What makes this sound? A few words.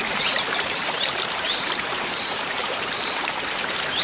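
stream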